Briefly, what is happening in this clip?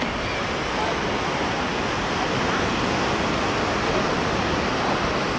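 Steady wash of sea surf on a beach, with faint distant chatter of people.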